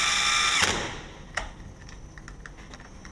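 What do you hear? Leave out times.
Cordless drill-driver driving screws into the faceplate of a mortice lock on the door edge.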